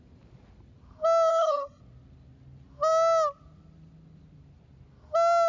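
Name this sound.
deer call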